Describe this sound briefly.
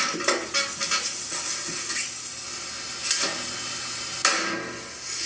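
Floppy disk being pushed into a Macintosh Classic II's floppy drive: a few separate clicks and knocks.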